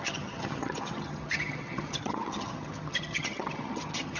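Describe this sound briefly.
Indoor tennis arena between points: scattered sharp clicks and knocks from the court over a low, steady background of crowd noise.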